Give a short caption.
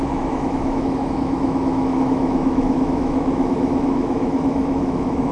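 Diesel multiple unit train heard from inside the carriage while running.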